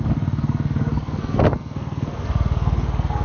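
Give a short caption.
Motorcycle riding along at road speed: a steady low engine hum under a dense low rumble.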